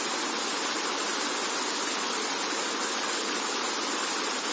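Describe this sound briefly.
Steady rush of white water cascading over boulders in a small waterfall.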